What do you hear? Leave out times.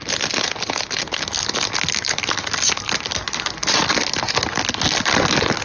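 Foil wrapper of an Upper Deck Allure hockey card pack being torn open and crinkled by hand.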